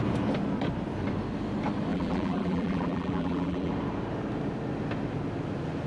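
Hino truck's diesel engine running at low road speed, heard inside the cab with road rumble, and a sharp knock about a second in.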